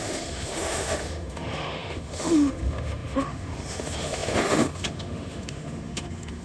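Noodles being slurped into the mouth: three drawn-in sucking slurps, a short one about two seconds in and the longest and loudest about three and a half seconds in.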